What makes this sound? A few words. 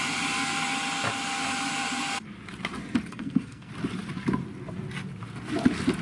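vacuum cleaner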